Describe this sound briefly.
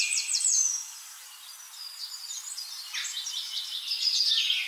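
Songbirds singing.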